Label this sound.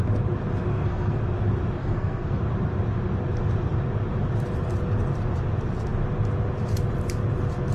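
background rumble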